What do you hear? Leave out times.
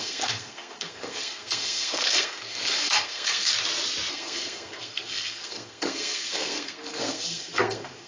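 Carrom striker flicked into the carrom men: a series of sharp wooden clicks and clacks as the striker hits and the pieces knock together and against the board's rails.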